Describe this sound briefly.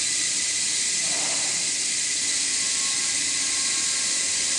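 CNC router's spindle cutting through a panel as the gantry travels: a steady, high-pitched hiss and whine.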